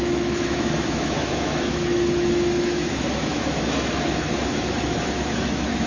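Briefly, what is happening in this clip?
Rotary carpet extraction machine working over carpet.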